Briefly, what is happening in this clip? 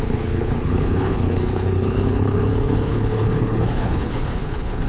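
Kawasaki Ninja 400's parallel-twin engine under way, with rushing wind noise.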